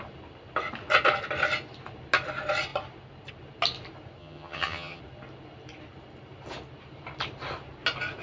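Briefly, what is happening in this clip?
Metal spoon scraping and clinking against a plate while eating: irregular scoops and taps, with clusters of louder scrapes.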